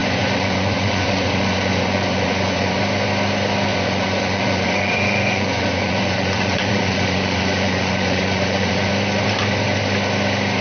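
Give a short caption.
Homemade electric mini excavator's hydraulic power unit running with a steady hum and a higher whine that comes and goes as it works, while its root ripper tears roots out of the soil around a stump.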